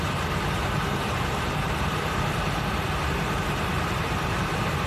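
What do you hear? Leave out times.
Mitsubishi Fuso Aero King double-decker bus under way, heard from the upper-deck seats: a steady low engine drone with road and cabin noise.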